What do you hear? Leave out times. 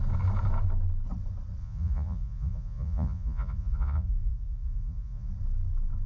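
Toyota 4Runner driving up a snowy, slushy dirt track: a steady low engine and drivetrain rumble.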